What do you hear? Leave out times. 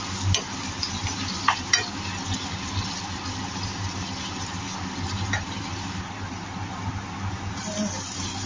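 Chopped onions frying in oil in a pan, sizzling, with a wooden spoon stirring them and tapping against the pan now and then. A low steady hum runs underneath.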